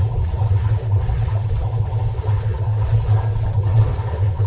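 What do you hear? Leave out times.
Electroacoustic sound collage played back: a loud, steady low drone with a dense, rough grinding layer above it, built from layered recordings of a historic laundry mangle turning.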